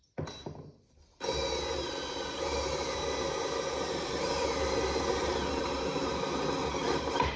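Cordless drill driving a 5/16-inch twist bit into 14-gauge 1-inch square steel tubing. A short start comes about half a second in, then a steady run with a motor whine of about six seconds while the bit cuts. It stops briefly near the eight-second mark and starts again near the end.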